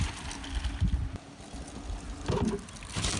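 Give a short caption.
Mountain bike riding over rough grass and taking a small jump: a low rumble with several clattering thumps from the bike.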